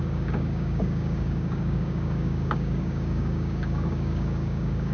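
A steady low mechanical hum, with a few faint sharp clicks of a socket on metal as a bolt is worked by feel.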